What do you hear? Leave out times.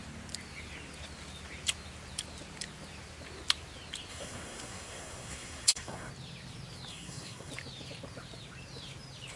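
Sharp crunches and clicks of someone biting and chewing grilled fish bones, scattered through, over birds chirping and clucking in the background.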